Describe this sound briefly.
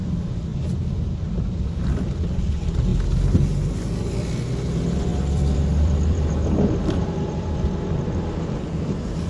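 Road noise inside a moving car on a wet road.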